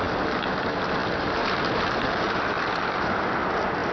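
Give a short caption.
Vacuum cleaner running with a hose and round tool, sucking up a pile of glitter, foil scraps and plastic beads off a wooden floor.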